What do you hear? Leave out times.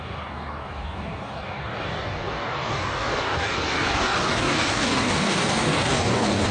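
An airplane flying past.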